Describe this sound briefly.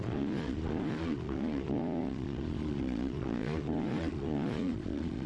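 Dirt bike engine revving up and down continually as the bike is ridden along a dirt trail, with rattles and knocks from the bike over rough ground.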